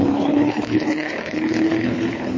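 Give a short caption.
Super Saloon race car engines running hard past the spectator fence, rising and falling in pitch through the gears.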